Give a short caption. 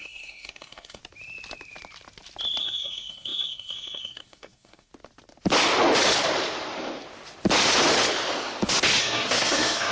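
A series of high, steady whistles, several short ones and two longer ones.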